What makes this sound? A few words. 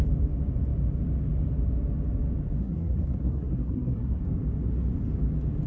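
waterfall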